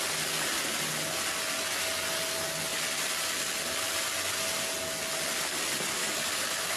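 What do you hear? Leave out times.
Shark stick vacuum running with a steady motor whine.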